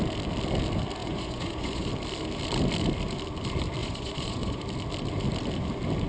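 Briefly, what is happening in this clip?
Wind buffeting and rumble from riding a bicycle along a concrete path, picked up by a camera mounted on the bike.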